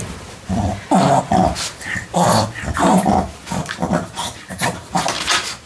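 French bulldog growling in short, irregular bursts while rolling on her back and rubbing herself on a towel, with the towel rustling against the tile floor.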